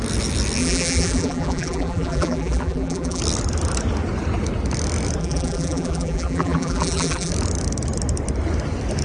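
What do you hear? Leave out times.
Steady outdoor noise of wind and water: a constant low rumble.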